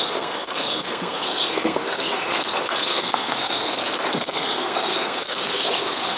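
Outdoor ambience in which a high chirp repeats about twice a second, with scattered clicks and scuffles from a bloodhound and a Lab puppy wrestling on a wooden deck.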